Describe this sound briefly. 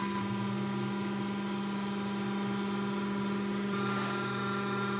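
Makera Carvera desktop CNC milling 3 mm aluminium sheet, its spindle turning at about 12,000 rpm with a loud, steady whine over the noise of the cut.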